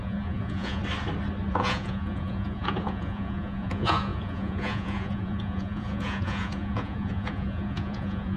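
Santoku knife cutting raw chicken breast on a plastic cutting board: irregular soft cutting strokes with the blade tapping the board, and one sharp knock a little before the middle. A faint steady hum runs underneath.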